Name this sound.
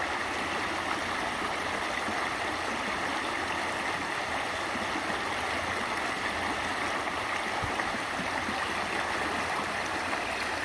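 creek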